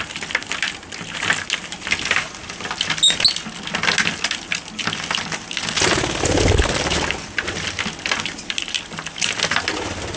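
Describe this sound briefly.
Peach-faced lovebirds bathing in a shallow dish of water: wings flapping and water splashing in irregular flurries, with short high chirps now and then.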